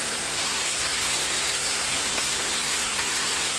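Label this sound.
stream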